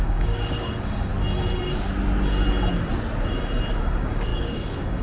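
Street traffic rumble on a city sidewalk, with a short, high two-note chirp repeating about once a second.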